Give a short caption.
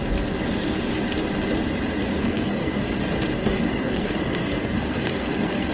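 Pork belly and pork pieces sizzling steadily on a barbecue grill grate, with scattered sharp clicks and knocks of metal tongs and scissors handling the meat.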